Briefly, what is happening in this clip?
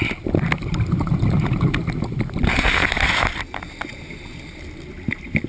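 Scuba diver breathing through a regulator underwater.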